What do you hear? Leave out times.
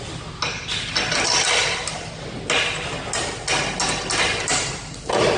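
Metal parts of a manual push tile cutter's cutting head and rail clicking and clacking as they are handled and fitted by hand.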